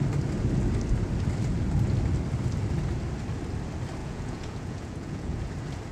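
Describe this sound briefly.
Thunder rumbling over rain.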